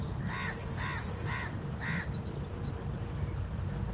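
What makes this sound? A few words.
crow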